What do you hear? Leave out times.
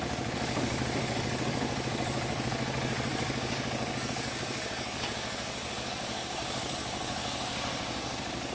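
Homemade band sawmill running steadily, its blade ripping lengthwise through a teak log, with a constant machine hum under the cutting noise.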